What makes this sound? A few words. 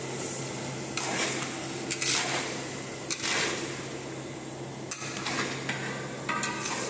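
stirring pot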